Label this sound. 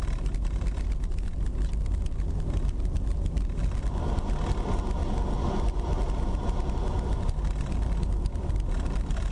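car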